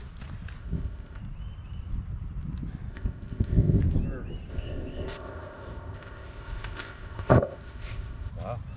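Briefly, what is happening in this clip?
Scattered clicks and knocks of hand work as fittings are taken off by hand.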